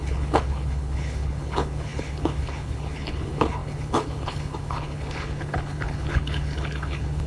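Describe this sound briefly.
Close-miked mouth sounds of someone biting and chewing buttermilk fried chicken, with many small crunches and clicks scattered throughout, over a steady low hum.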